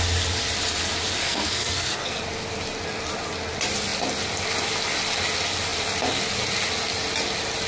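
Chopped onions sizzling in hot oil in a kadhai, fried with cumin seeds. A slotted metal spatula clicks against the pan a few times as they are stirred.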